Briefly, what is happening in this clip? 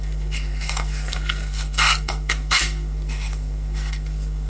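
Thin wooden puzzle pieces being handled and fitted together by hand.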